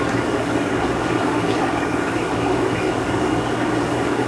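Steady bubbling and water rush of the air stones and filtration in a rack of aquarium tanks, over a low, even hum.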